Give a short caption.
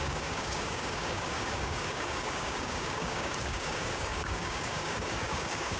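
Steady hiss of light rain.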